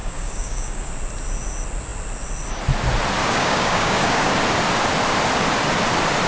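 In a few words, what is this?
river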